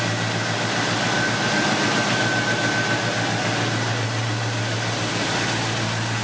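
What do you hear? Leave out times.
A Land Rover Defender 90's 4.0-litre Rover V8 starts up and settles into a steady idle.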